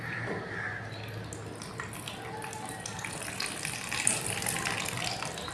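Water trickling in a thin stream from a tilted glass beaker into a container below, growing louder about halfway through: the water is being decanted off the gold-plated eyeglass scrap.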